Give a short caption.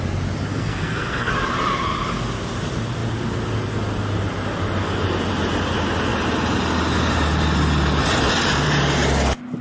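VW Beetle driving along a road, its air-cooled flat-four engine and tyres growing louder as it comes closer.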